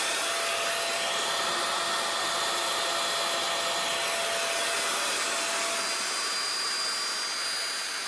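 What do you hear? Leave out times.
Router spindle on a Maslow CNC running steadily while cutting into a cherry wood board.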